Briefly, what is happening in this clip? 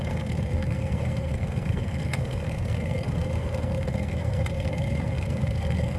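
Julinder Royal XPB75-2008 single-tub washing machine running its wash cycle, its motor humming steadily as it turns the clothes in the water.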